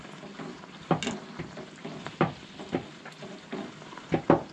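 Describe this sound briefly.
Banana bun dough deep-frying in hot oil in a steel kadai, a steady sizzle. Scattered sharp metal clinks and knocks come from the wire spider strainer against the pan and a steel plate as a fried bun is lifted out.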